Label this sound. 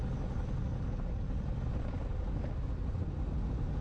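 motorcycle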